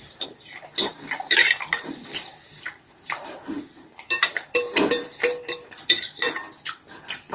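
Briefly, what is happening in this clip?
Eating noises close up: a spoon clinking and scraping against a glass bowl, with mouth sounds of eating and drinking from the bowl.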